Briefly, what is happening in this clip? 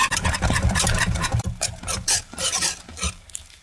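Wire whisk beating thick, stiffening custard (pastry cream) in a metal saucepan on the stove, rapid scraping and clinking strokes against the pan.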